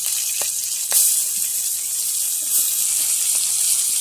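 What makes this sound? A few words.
frying oil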